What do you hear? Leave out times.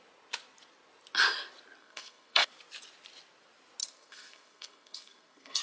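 Metal utensils and ceramic dishes clinking and tapping on a table in short, separate knocks, with brief handling noises.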